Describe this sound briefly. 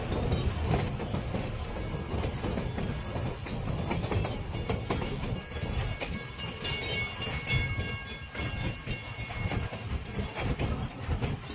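Puffing Billy narrow-gauge steam train running on the track.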